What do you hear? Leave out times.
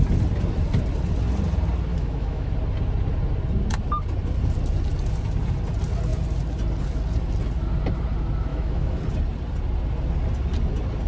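Tractor-trailer engine and road noise heard from inside the cab while driving: a steady low rumble.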